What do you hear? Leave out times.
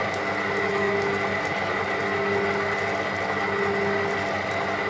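Stand mixer motor running steadily as its dough hook kneads bread dough.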